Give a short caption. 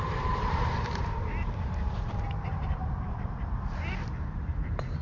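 Wind rumbling on the microphone of a camera worn outdoors, with scattered bird calls over it.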